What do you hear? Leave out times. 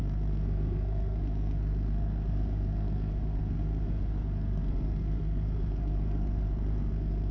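Loader tractor engine running steadily as the tractor drives along the road: a deep, even drone with a thin steady whine held over it.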